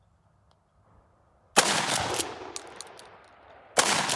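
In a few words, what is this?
shotgun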